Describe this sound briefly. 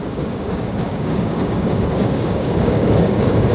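Freight train passing.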